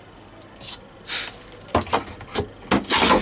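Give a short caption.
Wooden rebate plane cutting a groove along a pine strip: a fast run of planing strokes shaving the wood, a pause with a few small clicks.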